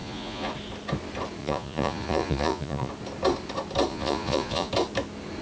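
A run of about a dozen sharp metallic clicks, unevenly spaced over about three seconds, from a lock nut being run down and tightened on the threaded end of a slide-out adjustment cable.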